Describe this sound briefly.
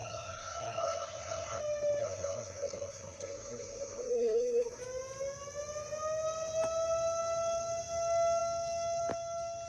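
A siren sounding one steady wailing tone.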